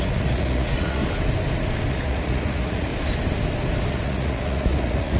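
Passenger train at a station platform: a steady rumble with a faint, even hum over it.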